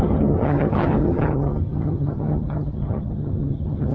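Wind on the microphone over the hum of street traffic, strongest in the first second and a half and then easing.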